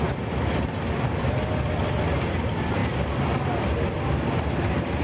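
Engines of several antique farm tractors running at low speed as they drive slowly past one after another, a steady, dense low engine sound, with faint voices of people nearby.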